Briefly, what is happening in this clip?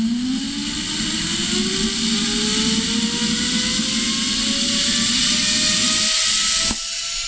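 Zip-line trolley pulleys whining along the steel cable, rising in pitch as the rider gathers speed, holding steady.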